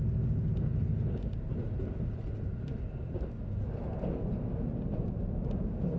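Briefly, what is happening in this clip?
Steady rumble of a KiHa 85 series diesel railcar under way, its diesel engine and wheels on the rails heard from inside the front passenger area.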